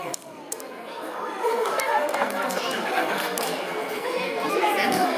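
Children and adults chattering, several voices overlapping with no clear words.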